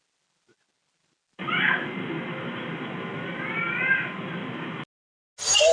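A cat meowing twice, a short call and then a longer one, heard through the wifi camera's video-call audio. The sound is thin, with a steady hiss underneath, and cuts off suddenly a little after 4.5 seconds in.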